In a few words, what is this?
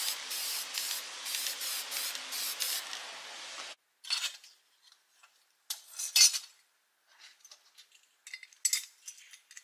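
spray paint can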